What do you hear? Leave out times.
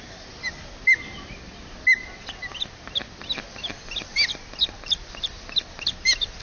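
Ospreys calling.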